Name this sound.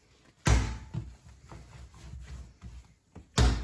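dough slapping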